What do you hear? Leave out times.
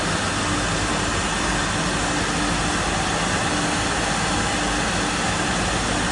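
WoodMaster WM-4CNC mortising machine running steadily as it routes mortise slots into four wooden boards: a constant machine noise with a steady hum that comes and goes.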